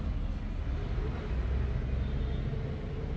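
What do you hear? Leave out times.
Steady low rumble of road traffic, vehicles passing on a busy street.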